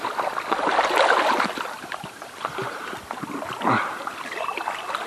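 Creek water sloshing and splashing close by, with irregular crackling rustles, as a hand works at a fishing line snagged in the bankside grass; a stronger splash comes about four seconds in.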